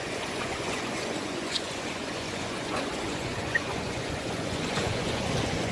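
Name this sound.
sea water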